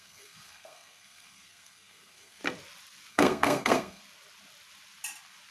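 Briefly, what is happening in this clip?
Moringa leaves with onion and tomato sizzling in a pan while being stirred, with short scrapes and clinks against the pan.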